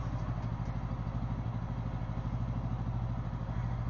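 Bajaj Pulsar N160's single-cylinder engine idling steadily, with an even pulse.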